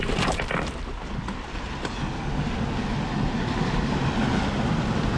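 Steady wind and sea-wave noise, with wind buffeting the microphone and growing a little stronger in the second half. A quick cluster of sharp clicks about half a second in.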